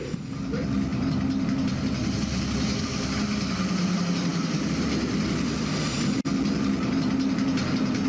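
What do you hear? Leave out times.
Steady, loud ambient noise with a low, engine-like hum and indistinct voices underneath, unchanging throughout.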